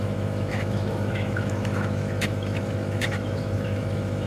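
A steady low hum with a few faint clicks scattered through it.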